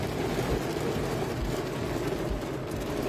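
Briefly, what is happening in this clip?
Heavy rain beating on a car's windshield and roof, heard from inside the moving car as a steady hiss with faint low road rumble.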